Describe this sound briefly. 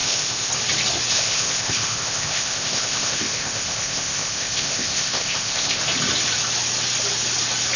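Flour-dredged pork chops frying in hot oil in a skillet, a steady sizzle.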